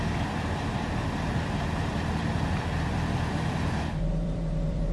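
Outdoor noise with a low rumble, then, after a cut about four seconds in, the steady low hum of a 2007 Chevy Silverado 1500 idling, heard from inside the cab.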